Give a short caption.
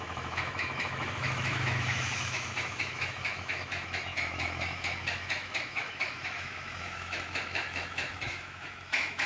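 Mahindra Arjun Ultra 555 DI tractor's diesel engine running steadily while it pulls a rotary tiller through dry soil.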